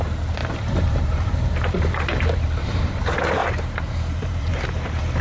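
Range Rover Sport crawling slowly over loose rocks: a steady low engine rumble, with scattered clicks and crunches of stones and a louder rasping scrape about three and a half seconds in.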